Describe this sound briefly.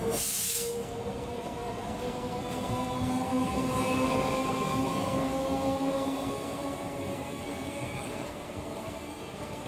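Electric multiple unit (EMU) local train running, its traction motors giving a whine of several steady tones that slowly rise in pitch over the rumble of the wheels on the track.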